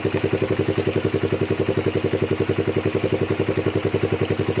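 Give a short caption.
Honda CB150R single-cylinder motorcycle engine idling steadily through a very long homemade exhaust pipe made of old cans.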